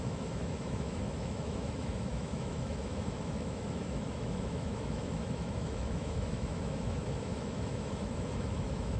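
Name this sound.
rushing water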